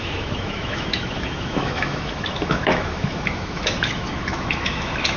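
Water splashing and dripping in a plastic bucket as hands swish a phone around to wash off water-based paint: scattered small splashes, with a louder one about three seconds in.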